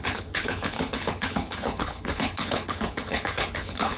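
Tarot cards being shuffled by hand: a quick run of card slaps and clicks, about seven a second, that stops shortly before the end.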